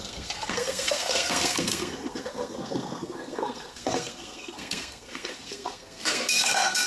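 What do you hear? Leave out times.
Cooking pot handled and clanking as the egg water is poured off.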